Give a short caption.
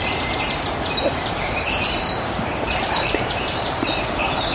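Forest ambience: several birds chirping and whistling with short, varied notes, over a constant fast-pulsing high insect buzz.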